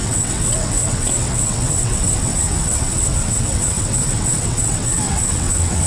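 Crickets chirping in the background: a steady, high, evenly pulsing trill. A couple of faint clicks near the end.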